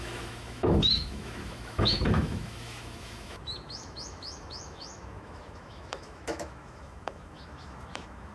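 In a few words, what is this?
sparrow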